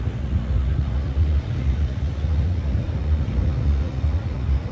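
Low rumble of a patrol boat's engines as it runs past at speed, wavering in level.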